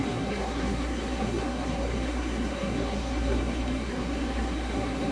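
Steady machinery hum: a strong low drone with a few faint steady tones above it, unchanging throughout.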